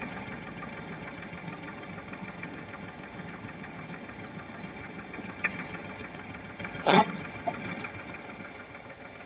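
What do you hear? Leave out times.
A few sharp metal clanks.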